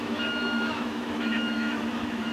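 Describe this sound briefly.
A vehicle's reversing alarm beeping at an even pace over a steady low hum.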